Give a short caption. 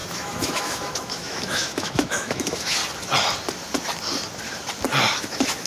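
Hard breathing and panting from exertion during a medicine-ball drill.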